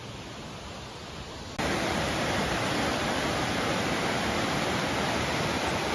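Steady rushing of whitewater from river rapids and a waterfall. It is fainter at first, jumps suddenly louder about one and a half seconds in, and drops off abruptly near the end.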